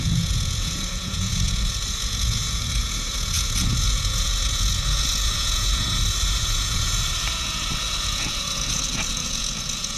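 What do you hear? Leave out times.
Zip line trolley's pulley wheels running along the steel cable.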